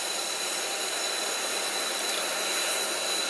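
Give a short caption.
Hand file scraping along the edge of a steel billhook blade in rapid rasping strokes.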